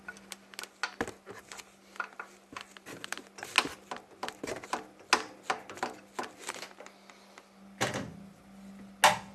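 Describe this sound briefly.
Irregular metallic clicks, taps and a few louder knocks from hand tools and parts being handled at the front of a Dodge 318 V8 while a part of the timing set is fitted.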